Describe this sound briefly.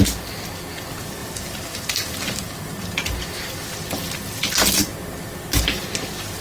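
Wet, gritty slime from a soaked earthen excavation block squelching as a hand squeezes it, with irregular plops as clumps fall back into a glass bowl.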